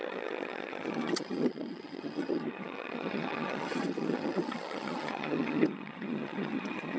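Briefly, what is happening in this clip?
Construction machinery running: a steady engine drone with several held tones.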